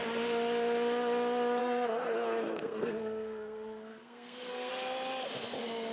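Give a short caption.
Touring race cars accelerating hard uphill through hairpins one after another, their engines revving high. The pitch climbs through each gear and drops sharply at every upshift or lift, with some tyre squeal in the corners.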